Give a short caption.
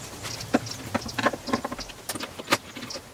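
Handling noises as a wooden workpiece is set on a CNC router's bed and clamped down: scattered knocks and clicks of wood and tools, with a screwdriver turning a clamp screw.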